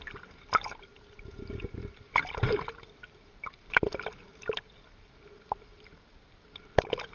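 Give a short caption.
Water sloshing and gurgling around a camera held underwater by a swimmer, with irregular sharp clicks and knocks throughout and a faint steady hum.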